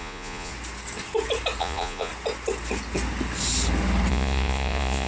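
A person giggling in a quick run of short, high-pitched breaths that starts about a second in, over a low steady hum.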